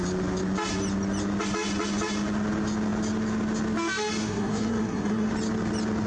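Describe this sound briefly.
Heavy vehicle engine running steadily with an even drone.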